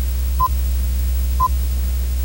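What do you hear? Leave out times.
Countdown leader beeps on a commercial's videotape slate.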